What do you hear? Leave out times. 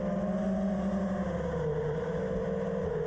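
A 5-inch FPV racing quadcopter's Emax 2600Kv brushless motors and propellers whining, the pitch rising and falling with the throttle.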